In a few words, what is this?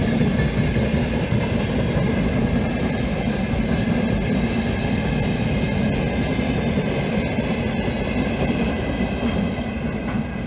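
freight train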